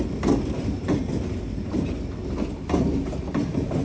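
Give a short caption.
Freight train passing close by: the Lake State Railway's EMD GP40-series diesel locomotives go by with a deep, loud engine drone.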